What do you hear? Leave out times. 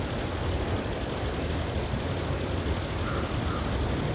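Steady, high-pitched insect drone, unbroken throughout, over a faint low rumble.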